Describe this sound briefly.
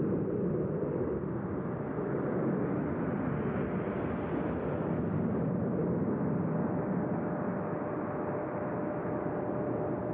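Airbus A321 jet airliner taking off: the steady roar of its twin jet engines at takeoff power as it lifts off and climbs away.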